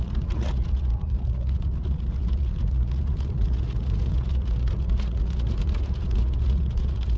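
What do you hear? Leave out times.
Rain hitting the car's windscreen and body in many small sharp taps, over the steady low rumble of the car driving on a wet road, heard from inside the cabin.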